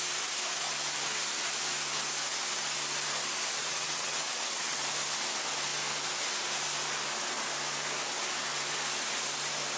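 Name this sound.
hiss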